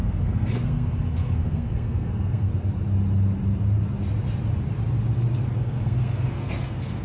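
A steady low motor drone with a few short, sharp hissing clicks over it.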